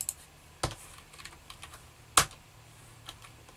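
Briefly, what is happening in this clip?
Computer keyboard being typed on.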